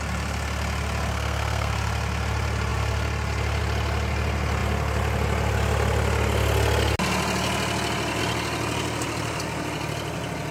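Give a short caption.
Sonalika DI 60 RX tractor's diesel engine running steadily while it pulls a cultivator through field stubble. Its loudness changes abruptly a few times.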